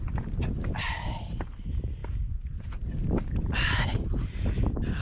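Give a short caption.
Wind buffeting an action camera's microphone in a steady low rumble, with scattered clicks of footsteps or gear on rock.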